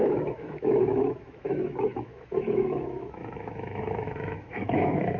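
Lion roaring: a series of about five deep, loud calls, each under a second long and roughly a second apart.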